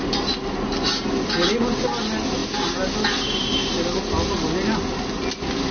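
Chowmein noodles sizzling on a large flat iron griddle as they are stirred and tossed with two metal spatulas, the spatulas scraping and clicking against the iron.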